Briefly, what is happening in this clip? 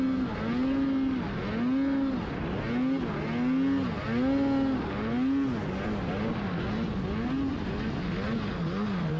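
Arctic Cat mountain snowmobile engine revving up and down again and again while riding through deep powder snow.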